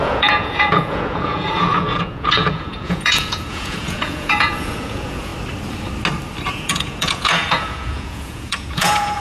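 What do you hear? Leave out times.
Metal mounting hardware being handled: a run of sharp clicks and clanks, some ringing briefly, as a metal clamp bracket is fitted onto a pole.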